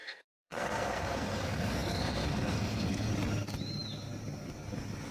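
A steady motor-like hum under dense rushing noise, with two short high whistled notes about two and four seconds in.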